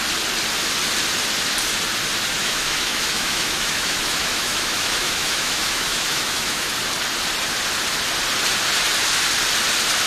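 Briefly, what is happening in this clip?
Steady rain falling on trees: an even, unbroken hiss.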